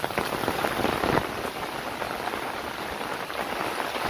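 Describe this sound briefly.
Steady rain falling on wet concrete paving and walls.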